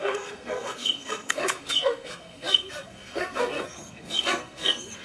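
Six-week-old Collie puppies yapping: a rapid run of short, high barks and yips, one call following another with little pause.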